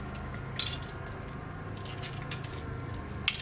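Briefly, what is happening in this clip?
Handling noise from a Cooler Master Hyper T4 CPU cooler being unpacked.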